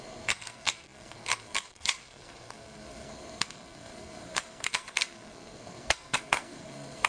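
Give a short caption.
KSC Glock 18C airsoft pistol being worked by hand.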